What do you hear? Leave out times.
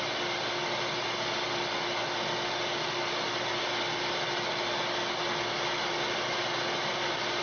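Small bench-top sander running steadily: an electric motor's constant hum and whine over an even hiss, while a small plastic shoe slider held on a nail is shaped against the sandpaper.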